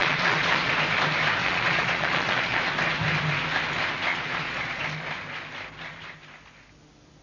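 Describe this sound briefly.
Audience applauding, steady and dense.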